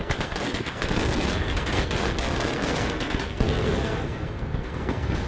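Gunfire: rapid, overlapping shots from automatic weapons, crackling on without a pause.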